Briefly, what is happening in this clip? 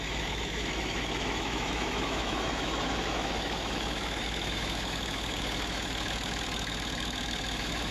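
Steady idling-engine noise under an even hiss, unchanged throughout.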